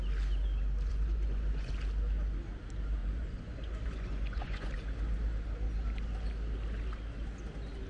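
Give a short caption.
Kayak on calm river water: a steady low wind rumble on the microphone, with a few soft paddle splashes and drips.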